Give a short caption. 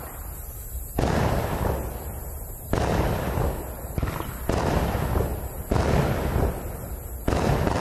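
Iskra POTOK 16-shot, 18 mm fireworks cake firing.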